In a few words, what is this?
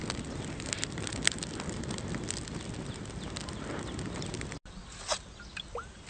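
fire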